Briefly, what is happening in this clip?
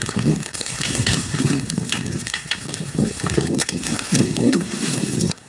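Eggs frying and sizzling in a stainless-steel pan over a wood campfire, with a spoon scraping and stirring them against the pan and the fire crackling in sharp clicks.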